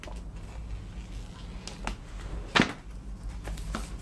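Plastic shrink-wrap being torn and peeled off a vinyl LP sleeve: scattered crinkles and clicks, the loudest a sharp snap about three seconds in.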